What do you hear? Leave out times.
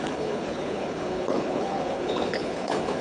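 Tennis rally.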